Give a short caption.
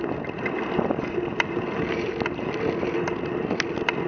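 Wind rushing over a handlebar-mounted action camera's microphone on a moving road bike, mixed with tyre and road noise. A steady hum runs underneath, and frequent small clicks and knocks come from the bumps in the road.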